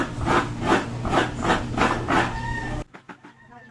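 A coconut half being scraped against the toothed blade of a coconut grater stool, a rhythmic rasping of about three strokes a second as the white flesh is shredded into a bucket. The scraping stops short about three seconds in.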